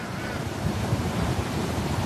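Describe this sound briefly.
River water running over rocks.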